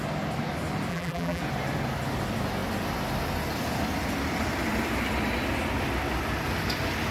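Motor vehicle and road traffic noise: a steady, dense rumble of engines.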